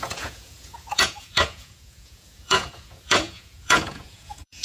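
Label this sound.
knocking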